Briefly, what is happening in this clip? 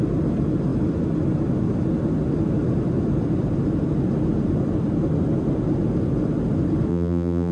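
Steady, low cabin noise inside a Boeing 737-700 on approach: the rush of air past the fuselage and the hum of its CFM56-7B jet engines.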